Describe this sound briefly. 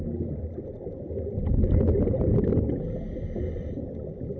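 Scuba diver breathing through a regulator underwater.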